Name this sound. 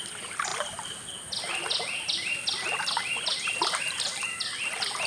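wading footsteps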